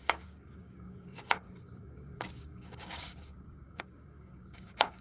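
Kitchen knife cutting raw potato slices into fry strips on a plastic cutting board: about five sharp knocks of the blade on the board, roughly a second apart, with a short scrape near the middle, over a low steady hum.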